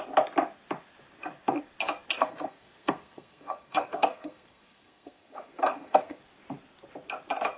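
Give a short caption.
Hand tool working an aluminium block fitted with a square steel bar: about seven short bursts of rapid metallic clicking and scraping, separated by brief pauses.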